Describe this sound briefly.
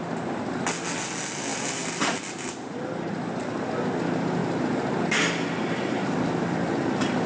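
Two ABB IRB 1600 robots MIG welding: the crackling hiss of the welding arcs comes in several runs that start and stop abruptly.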